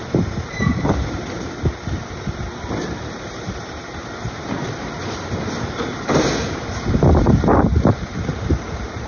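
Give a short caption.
Labrie Automizer automated side-loader garbage truck running its engine while its hydraulic arm grabs, lifts and empties trash carts. Repeated bangs and clatter come as the carts are handled and the trash falls into the hopper, with short hissing bursts.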